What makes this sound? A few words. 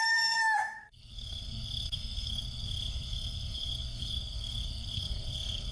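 rooster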